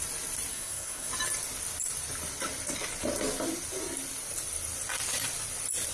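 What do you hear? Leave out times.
Hot oil sizzling steadily around soya chaap pieces shallow-frying in a frying pan. A few sharp clicks and scrapes come from a slotted metal spoon against the pan as the finished pieces are lifted out.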